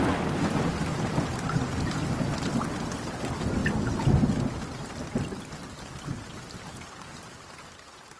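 Thunder rumbling over steady rain, loudest at the start, with further low rolls about three and a half seconds in, the whole storm fading away toward the end.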